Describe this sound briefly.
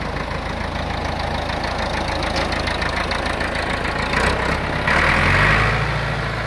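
Ford 6610 tractor's four-cylinder diesel engine running as the tractor drives.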